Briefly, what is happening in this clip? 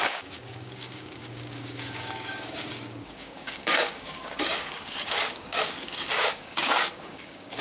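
Kitchen cooking sounds.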